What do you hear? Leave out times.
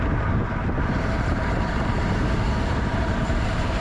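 Wind rushing over a racing bicycle's onboard camera microphone at about 25–30 mph, mixed with steady tyre and drivetrain noise on the asphalt.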